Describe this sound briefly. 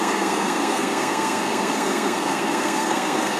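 Tractor engine running steadily at one constant speed while the trailer's hydraulics hold the tipping body raised, with a steady hum and no change in pitch.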